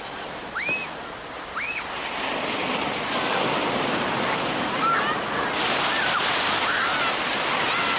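Ocean surf breaking and washing onto a beach, a steady rushing that grows louder a few seconds in. A few short, high, arched cries sound over it in the first couple of seconds, with fainter chirps later.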